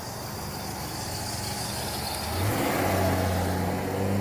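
Ford Ranger pickup driving up and passing close by: tyre and road noise swell as it approaches, and its engine hum comes in about two and a half seconds in, loudest as it goes past.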